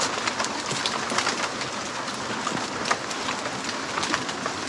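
Wet forest ambience: a steady hiss with scattered light ticks of water dripping onto leaves.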